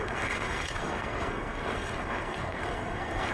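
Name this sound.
fishing cast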